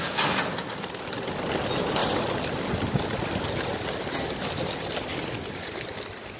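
A large flock of pigeons bursting out of their transport crates and taking off at once: a sudden dense rush of wingbeats that starts abruptly and slowly fades as the flock flies away.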